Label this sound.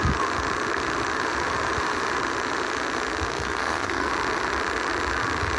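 wind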